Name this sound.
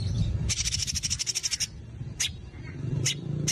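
songbird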